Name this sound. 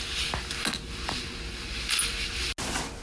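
handling noise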